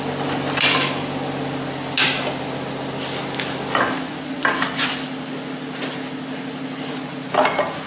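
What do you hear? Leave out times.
A steel pry bar and rubber track clanking against the steel undercarriage of a John Deere CT322 track loader as the track is levered onto its idlers: about half a dozen sharp metal clanks over a steady hum.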